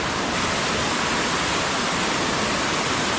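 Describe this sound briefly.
Floodwater flowing fast, a loud, steady rush of water.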